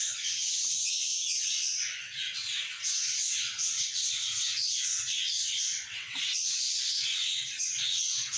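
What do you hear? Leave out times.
A flock of lovebirds chattering.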